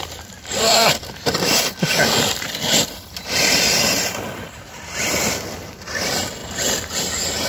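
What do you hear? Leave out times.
Traxxas TRX-4 RC crawler driven in repeated throttle bursts on gravel: its electric motor and gears whine up and down while the tyres scrabble and throw gravel.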